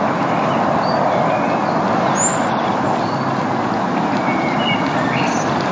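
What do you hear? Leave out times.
Outdoor ambience.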